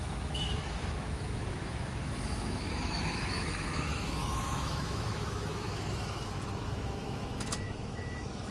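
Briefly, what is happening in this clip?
Steady road-traffic noise from a busy road, a continuous low rumble.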